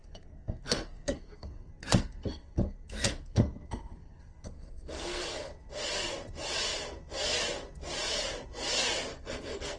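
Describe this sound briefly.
Parts of a 3D printer kit being handled during assembly: a few light clicks and knocks.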